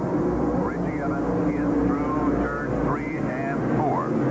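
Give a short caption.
A pack of V8-powered modified race cars running at speed on a paved oval, their engines making a continuous drone whose pitch wavers up and down as the cars pass. The sound is muffled, with no high end, as on an old videotape recording.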